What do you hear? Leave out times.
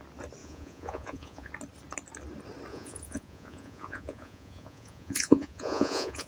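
A person chewing a mouthful of egg noodles and vegetable gyoza dumplings, with irregular wet mouth smacks and clicks. One sharper knock.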